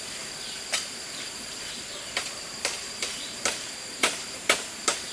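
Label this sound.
taps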